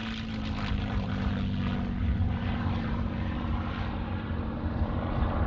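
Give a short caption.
Rolls-Royce Merlin V12 of a P-51D Mustang making a low, fast pass.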